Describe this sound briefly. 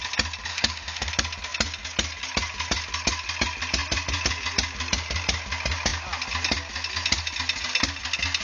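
Vintage Moto Guzzi horizontal single-cylinder engine with an exposed outside flywheel idling, a steady, even beat of firing strokes.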